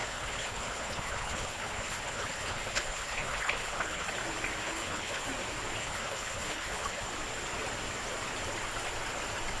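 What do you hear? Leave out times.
Small rocky creek running and trickling between boulders into a pool: a steady rush of water.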